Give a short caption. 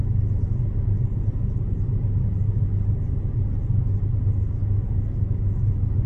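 Steady low rumble of an idling car engine, unchanging throughout.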